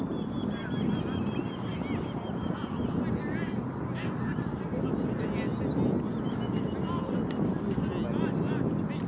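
Wind buffeting the microphone, with distant shouting from players and spectators. A high warbling whistle-like tone lasts for about the first three seconds.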